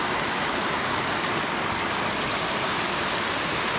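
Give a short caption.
River water rushing steadily over and between rocks, a continuous even splashing rush.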